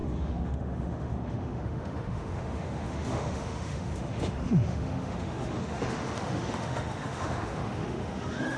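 Lake water lapping and washing against shoreline boulders, a steady rushing sound, with a brief louder sound about four and a half seconds in.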